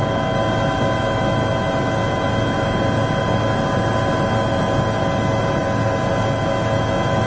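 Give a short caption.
Helicopter cabin noise in flight, heard from inside the cabin: a steady dense rumble of engine and rotor with several high whining tones held unchanged.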